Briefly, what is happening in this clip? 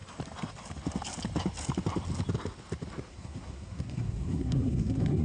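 A horse galloping on grass.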